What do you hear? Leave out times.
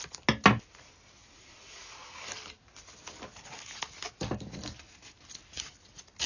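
Paper envelopes and a cardboard mailer being handled and cut open with scissors.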